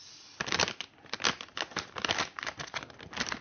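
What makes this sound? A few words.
plastic bag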